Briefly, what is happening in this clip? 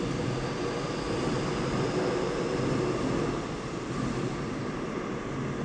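Seoul Subway Line 7 7000-series train with a Toshiba IGBT VVVF inverter, accelerating away from the platform. The inverter whines in several tones that climb in pitch.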